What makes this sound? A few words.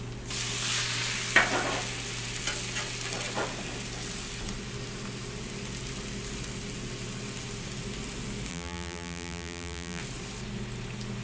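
frying food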